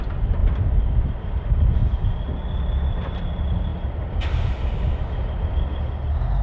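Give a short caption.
Diesel engine of a 1984 Peterbilt 362 cabover idling steadily.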